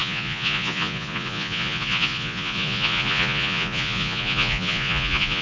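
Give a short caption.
Bicycle riding along a campground road: a steady crackle of the tyres over the road surface, full of small ticks, over a low rumble.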